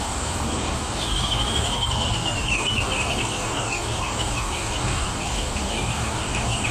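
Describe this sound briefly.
Birds chirping over steady background hiss.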